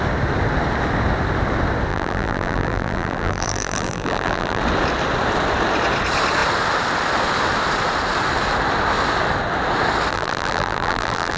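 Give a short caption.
Steady rushing wind and airframe noise on the microphone of a keychain camera riding on a Sky Surfer RC foam glider in flight.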